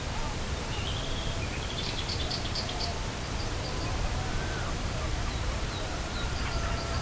A sunny day at Kaiser 's Throne
ZOOM: H4N
Kerkira, Greece